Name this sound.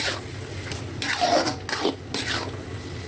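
frying pan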